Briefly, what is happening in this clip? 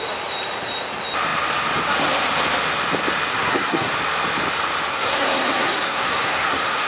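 Fire-scene ambience: a steady rushing noise with a faint steady whine from fire-engine pumps and hose jets.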